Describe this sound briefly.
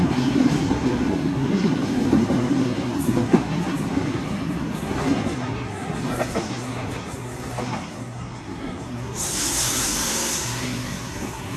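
Sydney Trains Waratah electric train pulling away from the platform: its traction motors give a whine of several tones that climbs slowly in pitch as it speeds up, over a steady rumble, with a run of wheel clicks over rail joints.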